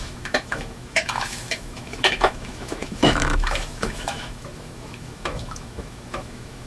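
Spatula scraping and tapping against a metal saucepan while stirring chocolate chips into hot cream: irregular scrapes and light knocks, with one louder knock about three seconds in.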